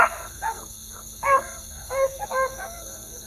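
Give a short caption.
Beagles baying as they run a scent trail.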